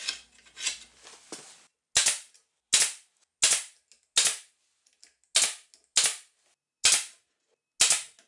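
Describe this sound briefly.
A Porter-Cable brad nailer firing nails into a plywood block.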